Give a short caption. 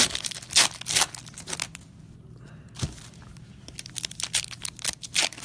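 Trading-card pack wrappers being torn open and crinkled by hand: a run of sharp crackling rips, a short lull.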